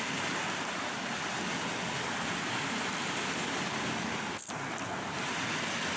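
Sea waves washing against a rocky shore, with wind buffeting the microphone: a steady rushing noise. A short sharp click about four and a half seconds in.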